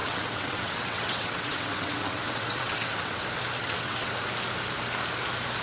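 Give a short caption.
Steady rain falling on the marina's water and docks: an even, unbroken hiss. A low steady hum runs underneath. It is picked up by a phone's built-in microphone.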